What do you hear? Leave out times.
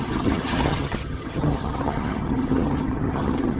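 Wind buffeting a camera microphone on a moving bicycle: a steady rumbling noise with a few sharp clicks.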